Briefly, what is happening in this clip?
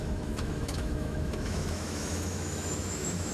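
Motor yacht's engines running steadily under way, a deep even drone.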